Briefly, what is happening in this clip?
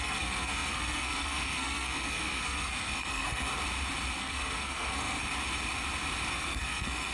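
Sport motorcycle riding at a steady cruising speed: the engine runs evenly under a constant rush of wind and road noise on the bike-mounted camera, with a low rumble throughout.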